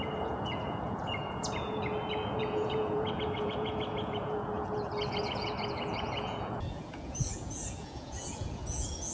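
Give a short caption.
Several songbirds singing at once over a steady low rushing noise.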